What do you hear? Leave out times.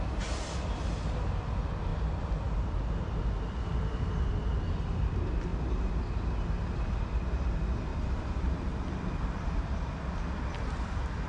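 A Washington Metro train's low rumble.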